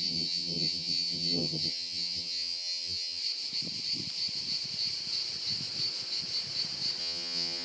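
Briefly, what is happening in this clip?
Cicadas singing in a steady, unbroken drone.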